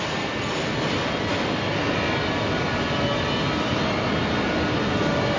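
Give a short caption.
Steady, loud industrial machinery noise: a constant hiss and hum with faint steady tones, from machinery running in a factory hall, such as the hydraulic unit's pump.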